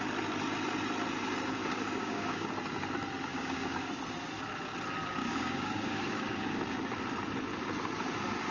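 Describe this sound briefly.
A crawler bulldozer's diesel engine running steadily while it works.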